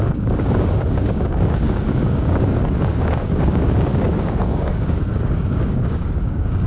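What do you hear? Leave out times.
Steady wind buffeting the microphone over the low rumble of a Land Rover Discovery 2 driving a dirt trail.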